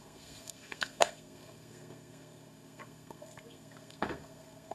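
Buttermilk being poured into a measuring cup: a few short clicks and wet glugs, the loudest about a second in and again about four seconds in.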